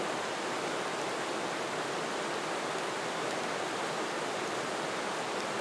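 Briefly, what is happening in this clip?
Small waterfall pouring in thin strands down a mossy rock face and splashing onto the rocks below: a steady, even rush of falling water.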